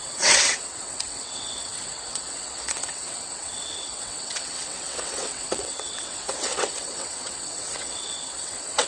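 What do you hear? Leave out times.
Insects chirping and buzzing steadily.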